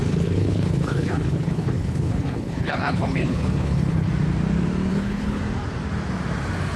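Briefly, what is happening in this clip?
Street traffic.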